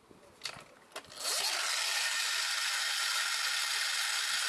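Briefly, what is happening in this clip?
Friction motor of a vintage Taiyo tin Coca-Cola truck toy whirring loudly with a rattling grind as its wheels are spun up, preceded by a few light clicks.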